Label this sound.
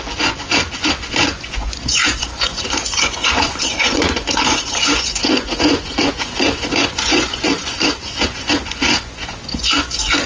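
ice chewing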